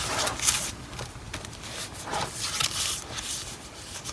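Pages of a handmade junk journal being turned by hand: faint paper and cardstock rustling, with a light tap at the start.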